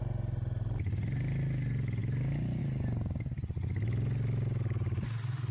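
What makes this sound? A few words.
motorcycle engine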